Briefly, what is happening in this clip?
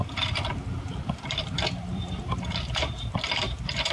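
Ratchet clicking in short irregular runs as it turns an oil filter cap wrench on a long extension, unscrewing a 2010–2015 Toyota Prius's cartridge oil filter housing cap.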